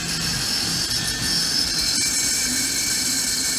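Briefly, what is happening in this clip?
Electric angle grinder with a cutting disc running with a steady high whine as it saws grooves into a brick.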